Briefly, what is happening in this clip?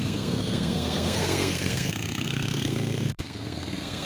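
Several motorcycles riding past one after another, their engines running with rising pitch as they rev and pass.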